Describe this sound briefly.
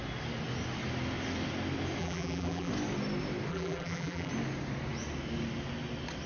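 Birds chirping repeatedly over the low rumble of road traffic.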